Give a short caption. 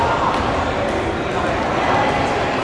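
Chatter of many voices echoing in a large gym, with a basketball bouncing on the hardwood court again and again.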